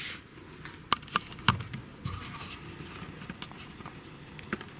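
A few light, sharp clicks over faint rustling: three close together a little over half a second in, and one more near the end.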